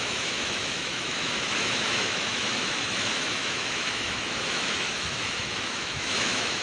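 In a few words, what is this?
wind and rain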